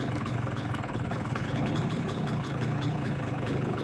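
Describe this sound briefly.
Piaggio Vespa PX scooter's single-cylinder two-stroke engine idling steadily.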